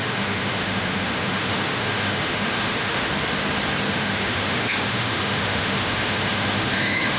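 Steady watery hiss of aquarium water circulating. Two faint clicks come through it, and a short rising bird chirp sounds near the end.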